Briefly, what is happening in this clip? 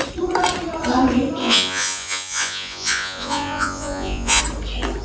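A metal fork clinking and scraping against a plate several times.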